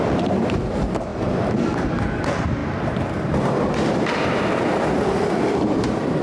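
Skateboard wheels rolling on a smooth concrete floor, broken by several sharp clacks of the board striking the ground and ramps.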